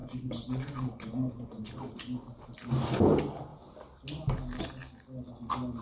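Close-up sounds of a person chewing and biting food with the mouth, wet clicks and smacks, with one louder bite about three seconds in. A low hum runs underneath.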